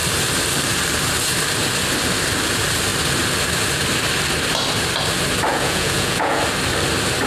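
King oyster mushroom, pork and pepper stir-fry sizzling steadily in a heated stainless steel dry pot, with a few sharper crackles in the second half.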